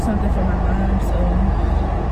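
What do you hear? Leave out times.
Steady low rumble of a car heard from inside the cabin, with faint indistinct voices and a few light clicks.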